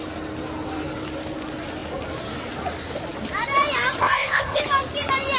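Loud, high-pitched voice calls in the second half: a quick run of short, falling cries repeated several times a second for about two seconds, over a low background hiss.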